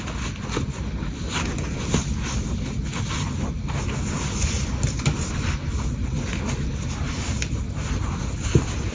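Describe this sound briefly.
Soft rustling and scraping of giant tube yarn handled by bare hands as stitches are pulled through, with a few small ticks and a faint steady hiss underneath.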